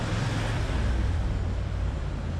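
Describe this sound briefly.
Road traffic: the engines of passing vehicles rumble steadily, swelling louder several times as they go by.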